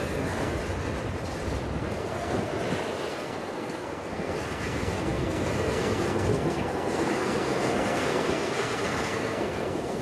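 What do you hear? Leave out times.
Freight train wagons rolling past: a steady rumble and clatter of wheels on the track, with a few brief wheel squeals on the curve.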